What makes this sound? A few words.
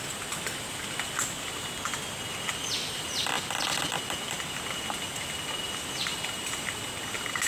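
wild boar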